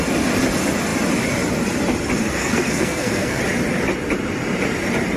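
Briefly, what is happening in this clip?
Freight train of covered wagons rolling past close by on the rails.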